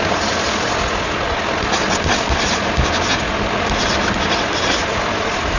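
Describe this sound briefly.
Pen tip scratching over paper along a plastic ruler in short, irregular strokes, with small clicks.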